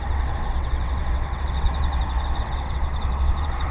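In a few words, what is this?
cricket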